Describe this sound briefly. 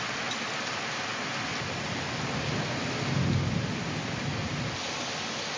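Heavy rain pouring down in a steady, dense hiss.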